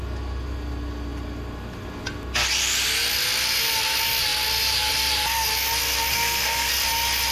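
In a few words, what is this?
angle grinder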